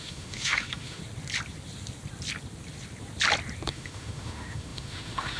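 A wet cast net and its catch of small fish being handled: about six short, irregular splashy rustles.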